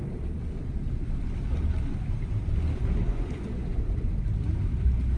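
Wind rumbling on the microphone over sea water washing and splashing against rocks.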